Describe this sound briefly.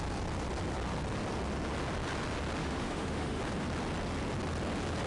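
Go-kart engine running steadily under load, mixed with heavy wind buffeting on the onboard microphone; loud throughout.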